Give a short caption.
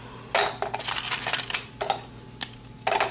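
Hard peanut brittle being snapped apart by hand and the pieces dropped into a plastic bucket: a series of irregular sharp cracks and clicks.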